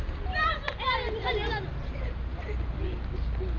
evening at Victoria square, four kids playing martial arts fights and beat each other quite hard. waves of traffic, a tiny cyclist demonstration passing by.
(Sony PCM D50, OKM2)
Athina, Greece